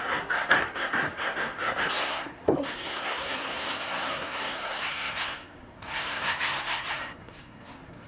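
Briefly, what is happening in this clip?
Hand sanding: sandpaper scraping over a clay-covered styrofoam eyeball in runs of quick back-and-forth strokes, broken by brief pauses.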